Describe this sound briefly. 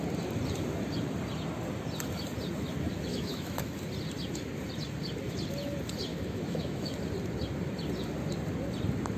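A flock of feral pigeons feeding on paving, their wings flapping now and then.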